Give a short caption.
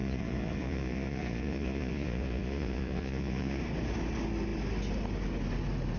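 Steady engine and road noise of a moving vehicle heard from on board, with a heavy low rumble of wind on the microphone.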